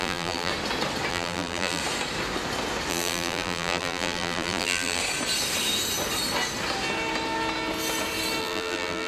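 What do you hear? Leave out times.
Freight cars rolling slowly past over a road crossing, wheels clattering and rumbling steadily.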